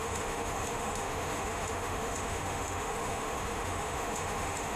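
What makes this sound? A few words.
hum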